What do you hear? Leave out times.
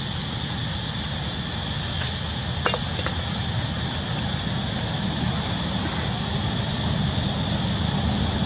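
Steady outdoor background noise.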